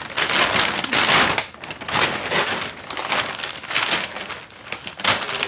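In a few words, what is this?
plastic sheet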